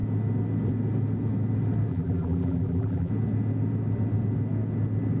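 Cabin noise of a McDonnell Douglas MD-87 taxiing, its rear-mounted Pratt & Whitney JT8D turbofans running at taxi power: a steady low drone and rumble with a faint high whine.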